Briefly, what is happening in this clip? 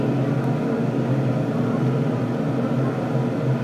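A steady machine hum with several fixed tones, with a few faint plastic clicks from a toy car and its launcher being handled.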